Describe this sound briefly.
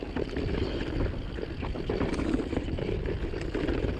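Mountain bike rolling fast down dry, rocky singletrack: a steady rush of tyre noise on dirt and loose stones, with small knocks and rattles from the bike and wind on the microphone.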